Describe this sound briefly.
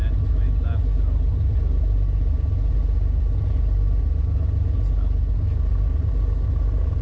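Beechcraft Baron's twin piston engines running, heard inside the cabin as a loud, steady low rumble.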